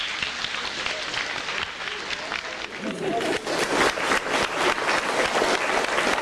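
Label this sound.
applause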